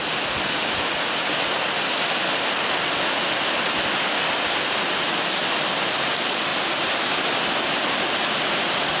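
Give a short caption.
Steady rushing of a tall waterfall, an even wash of falling-water noise.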